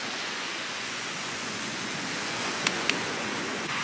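Steady rushing noise of surf and wind on an open beach, with two short clicks close together about three seconds in.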